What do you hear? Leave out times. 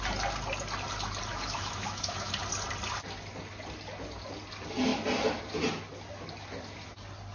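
Water streaming and splashing steadily into a holding tank of live eels, over a steady low hum.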